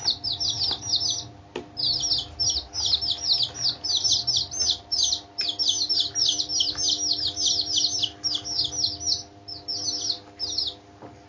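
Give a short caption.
Baby chicks peeping: rapid, repeated high chirps that fall in pitch, running almost without break with short pauses.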